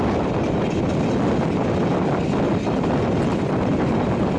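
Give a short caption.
Moving train running steadily along the track: an even, loud rumble of wheels and carriage with some wind.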